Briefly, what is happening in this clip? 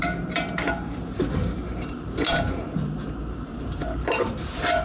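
Clanks and clicks of a wrench and pliers against a sheet-metal blower wheel and its housing while the bolt holding the wheel's hub on the motor shaft is loosened.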